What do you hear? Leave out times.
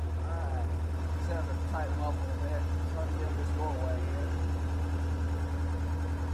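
Skid steer engine running steadily, heard from inside the operator's cab.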